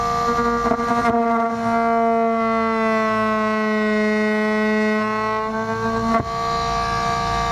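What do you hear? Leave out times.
Oscillating multi-tool with a plunge-cut blade running under load as it cuts into a wood-grain wall panel: a steady high-pitched whine whose pitch drifts and shifts several times as the blade bites and eases.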